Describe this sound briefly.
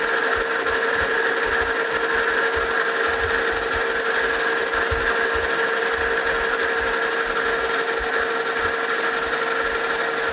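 Metal lathe running steadily with a constant hum and higher whine.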